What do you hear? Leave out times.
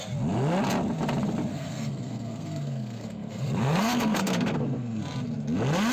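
Lamborghini Huracán's V10 engine being free-revved while the car stands still.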